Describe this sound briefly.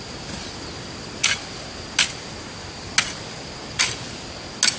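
Sharp blows of a hand tool.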